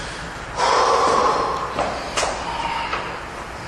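A powerlifter's loud, forceful breath out about a second in, then heavier breathing that fades, with two small clicks shortly after, as he braces for a heavy rack deadlift.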